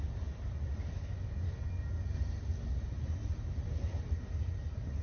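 Freight train cars, tank cars and covered hoppers, rolling past at close range: a steady, dense low rumble of steel wheels on the rails.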